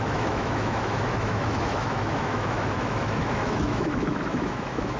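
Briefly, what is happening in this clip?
1967 Ford Fairlane GT's V8 engine and tyre and road noise while the car is driven, a steady drone.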